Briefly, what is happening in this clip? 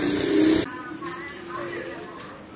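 Outdoor street noise with a rough rumble of wind on the microphone and traffic, and muffled voices.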